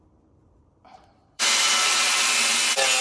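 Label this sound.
angle grinder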